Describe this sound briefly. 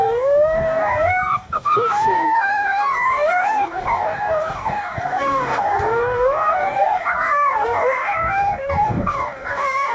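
Grey wolves howling in chorus: many overlapping howls that rise and fall in pitch and run on without a break. The pack is answering a keeper's call.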